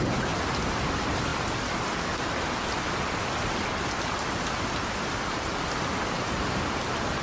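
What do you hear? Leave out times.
Steady rain falling, an even hiss of drops.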